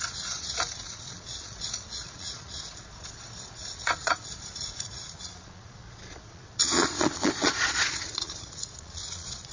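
Coarse granular bonsai soil poured from a metal scoop into a bonsai pot, the grains rattling and clinking against the pot and scoop. A few sharp clicks come midway, and a louder run of clinks about three-quarters of the way through as a bigger scoopful lands.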